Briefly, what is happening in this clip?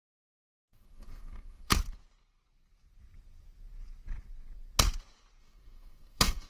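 Three shotgun shots.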